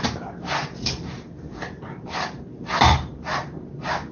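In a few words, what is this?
pet brush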